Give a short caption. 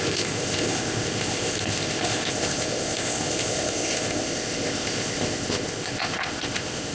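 Small model locomotive running along layout track.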